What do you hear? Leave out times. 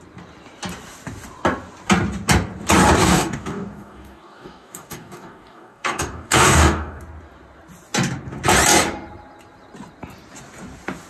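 Short knocks, scrapes and rattles of a GE dryer's sheet-metal front panel as its top screws come out and it is worked loose to lift off.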